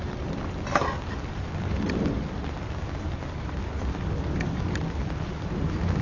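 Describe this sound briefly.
Steady rain falling on an outdoor patio, picked up by a security camera's microphone.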